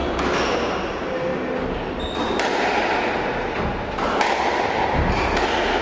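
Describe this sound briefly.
Squash rally.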